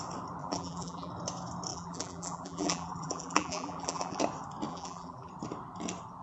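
Green-winged macaw cracking and chewing seeds with its beak: faint, irregular sharp cracks and clicks, several close together at times, over a low steady hum.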